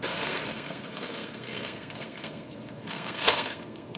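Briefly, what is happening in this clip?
Bottles and plastic bags being pulled out of the cabinet under a kitchen sink.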